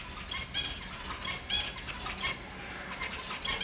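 A group of finches calling: many short chirping calls in quick succession, some overlapping, with louder clusters about every second.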